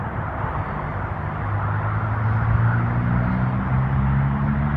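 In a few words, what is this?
vehicle engine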